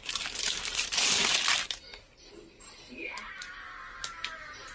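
Plastic packaging crinkling and rustling as a clothing parcel is unwrapped, loud for about the first two seconds, then fading to faint rustles and light handling clicks.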